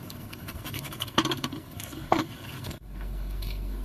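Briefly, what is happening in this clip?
Soft scraping and rustling of fingers and bread on a plate, with a few light clinks of glass tea glasses and a kettle on a metal tray.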